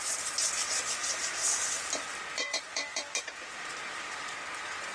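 Metal spatula stirring and scraping ground green-pea paste in a metal wok as it is cooked dry, with a light sizzle. About two and a half seconds in, five quick ringing clanks of the spatula knocking against the wok.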